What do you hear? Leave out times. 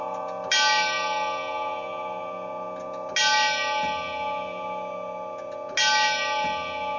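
Grandfather clock bell striking the hour.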